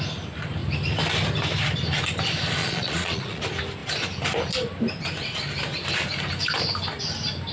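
Close-up eating sounds: chewing with scattered sharp mouth clicks, and a styrofoam food box being handled, over a low steady hum.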